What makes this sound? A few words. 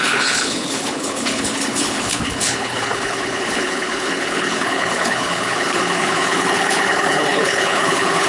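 machine hum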